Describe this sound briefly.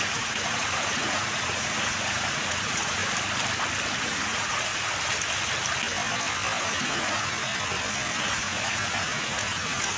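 Steady rushing of shallow water pouring down a sloped concrete spillway into a pool.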